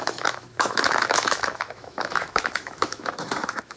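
Crinkling and rustling of plastic packaging being handled, in quick irregular bursts.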